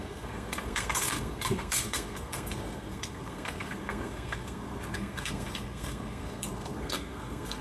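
Thin plastic packaging bag being torn open and handled: a cluster of crinkles and sharp crackles about half a second in, then scattered lighter crinkles.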